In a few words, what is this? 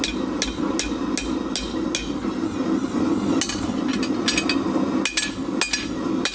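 hammer and anvil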